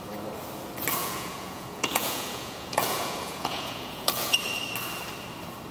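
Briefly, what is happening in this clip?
Badminton rally.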